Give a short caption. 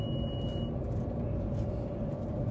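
Cabin noise of the Shanghai Maglev train accelerating at around 150 to 200 km/h: a steady rumble with a hum that slowly rises in pitch as the train gathers speed.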